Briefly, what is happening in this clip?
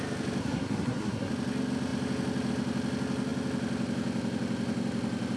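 Honda CX650E's liquid-cooled V-twin engine running steadily on its first start after a rebuild, with three brief blips of the throttle.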